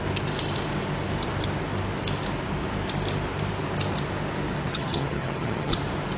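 Hand-held chrome tally counter clicking about once a second over a low steady hum, each click counting one opening of a tilapia's gill cover.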